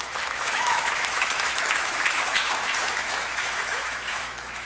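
Audience applauding: dense clapping that starts at once and tapers off near the end.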